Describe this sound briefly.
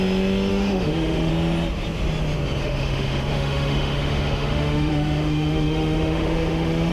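VW Fun Cup race car's engine heard from inside the cabin at racing speed.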